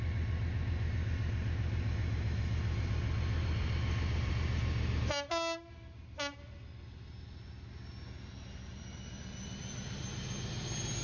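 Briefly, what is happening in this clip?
Class 56 diesel locomotive's V16 engine running under load with a deep, steady throb.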